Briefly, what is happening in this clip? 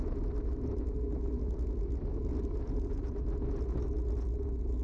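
Steady wind rush over a handlebar-mounted camera on a road bike riding at speed, with a deep rumble underneath.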